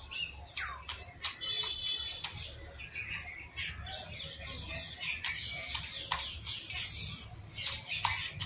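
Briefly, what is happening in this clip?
Indian peacock's beak clicking irregularly against a steel bowl as it feeds, with small birds chirping in the background.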